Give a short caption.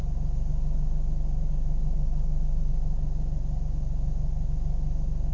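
Car engine idling.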